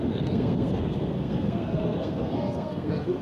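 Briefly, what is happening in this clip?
Steady low rumble of aircraft noise on an airfield, with indistinct voices over it.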